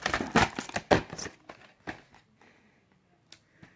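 Plastic VHS clamshell case and cassette being handled: a quick run of clicks and rattles in the first second and a half, tailing off, then two faint clicks near the end.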